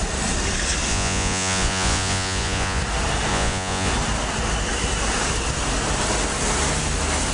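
Wind rumbling on the microphone over steady street traffic noise.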